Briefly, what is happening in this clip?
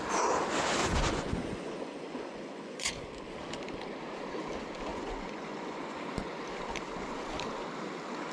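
Shallow river water running over rocks, a steady rush.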